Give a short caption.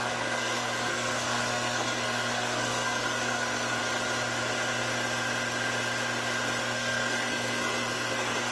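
Small metal lathe running steadily under power while turning the stem of a cast knob: an even motor and gear-drive hum with a few steady whining tones over the noise of the cut.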